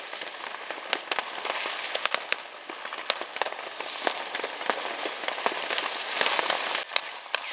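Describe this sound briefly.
Many fireworks and firecrackers going off at once: a dense, unbroken crackle of bangs and pops, with a few falling whistles from rockets.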